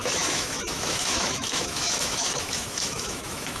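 Paper and cardstock rustling and scraping under hands as a glued paper pocket is pressed down and the album page is lifted, with a few short crinkles.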